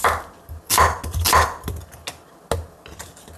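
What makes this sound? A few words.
knife chopping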